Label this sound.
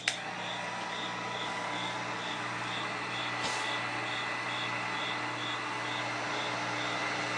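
heat gun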